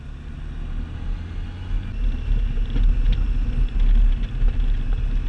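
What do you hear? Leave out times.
Honda Gold Wing touring motorcycle riding along a winding road.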